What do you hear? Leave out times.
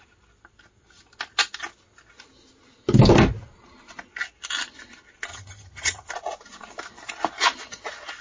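Handling noises.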